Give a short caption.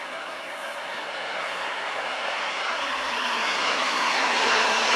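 Red double-deck regional push-pull train passing on the tracks below.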